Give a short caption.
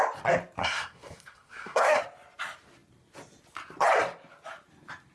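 Staffordshire bull terrier barking excitedly at soap bubbles.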